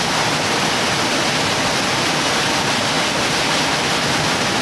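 Small waterfall pouring into a rock pool: a steady, unbroken rush of falling and splashing water.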